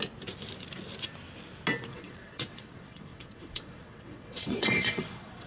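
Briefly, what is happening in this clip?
Small steel engine parts and a bolt clinking and tapping against the aluminium crankcase of a motorcycle engine as the gearshift drum's stopper arm is fitted by hand. The clinks are scattered and sharp.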